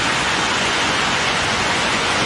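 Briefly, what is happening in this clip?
Mountainside waterfall rushing steadily, an even, unbroken wash of falling water.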